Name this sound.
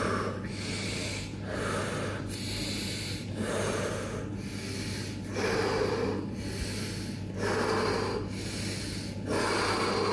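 breathing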